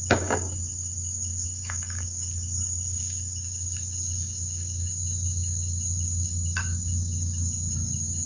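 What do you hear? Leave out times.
A steady chorus of night insects, a continuous high trill.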